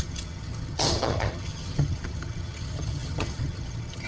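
Handling noise as a handbag and a shoe are lifted off and moved on a tabletop: a sharp rustle-and-knock about a second in, a dull thump about two seconds in, and a faint click later.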